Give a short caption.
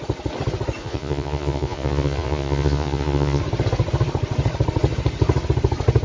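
Motorcycle engine running steadily as the bike rides over a rough, muddy dirt road.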